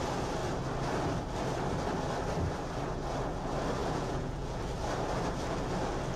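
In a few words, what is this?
wind and rain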